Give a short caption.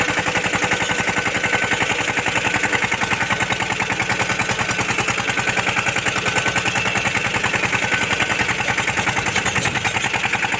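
Mini tractor's diesel engine running steadily as it drives, heard close up from the driver's seat, with a fast, even beat.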